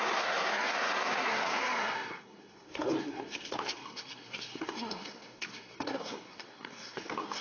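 Tennis crowd applauding after a point, dying away about two seconds in. Then the arena goes hushed, with scattered sharp taps and clicks from the court.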